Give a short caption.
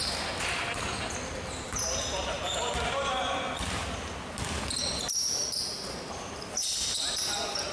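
Basketball bouncing on a hardwood court during play, with sneakers squeaking and players' voices, all echoing in a large sports hall.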